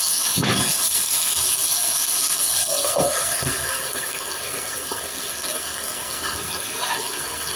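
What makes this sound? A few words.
frying pan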